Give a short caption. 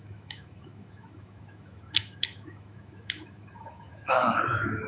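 Handling of a paper instruction manual: scattered sharp clicks and light paper rustling as the pages are touched and moved.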